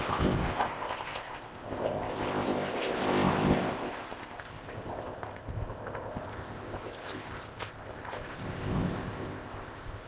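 Small surf waves washing in and out over the shallows, swelling loudest about three seconds in, with wind buffeting the microphone.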